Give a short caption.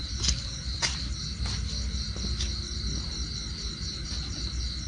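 Crickets chirping in a steady, rapidly pulsing high trill, with a few scattered short clicks and taps.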